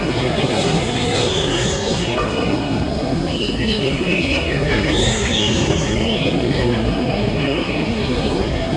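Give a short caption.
Several wild birds chirping and calling, short trills and whistles scattered throughout, over a steady rushing background noise and a thin, steady high tone.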